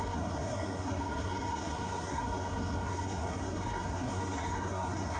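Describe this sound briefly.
Union Pacific freight train with three diesel locomotives approaching: a long horn sounding over a steady low diesel rumble. The rumble grows louder and noisier as the locomotives draw near.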